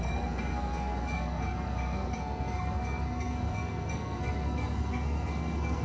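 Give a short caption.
Tri-Rail commuter train moving along the platform: a steady low diesel rumble from the locomotive under the rolling noise of the bi-level coaches.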